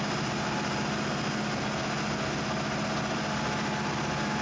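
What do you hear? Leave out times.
Steady low drone of running machinery.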